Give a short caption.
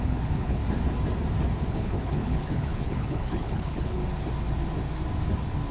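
JR 221 series electric train with field-added excitation control running: a steady low rumble of wheels and running gear.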